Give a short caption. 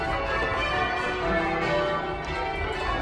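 Church bells being rung full circle in change ringing: a continuous, even stream of bell strikes from a heavy ring with a 30 cwt tenor in D, heard from the ringing chamber below the bells.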